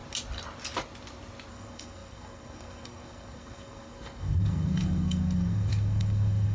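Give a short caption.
A few small plastic clicks as a Transformers Studio Series Sideswipe figure and its accessories are handled.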